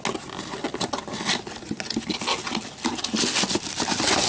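A small cardboard blind box being opened by hand: irregular scrapes, clicks and rustles of card, with a denser crinkly rustle near the end.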